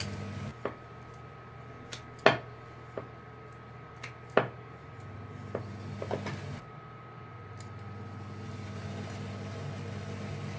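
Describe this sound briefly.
Wooden rolling pin rolling dough out on a round wooden board.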